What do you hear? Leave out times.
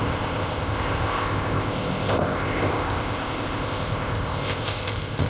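Three short, sharp knocks from handling a parked car's body and doors.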